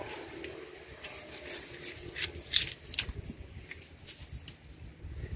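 A knife cutting a tuna, with scattered faint clicks and scrapes of the blade and the wet fish being handled on the table, over a low background rumble.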